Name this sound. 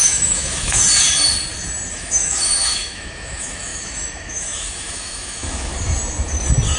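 train wheels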